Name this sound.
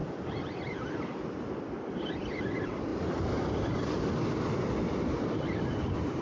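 ocean surf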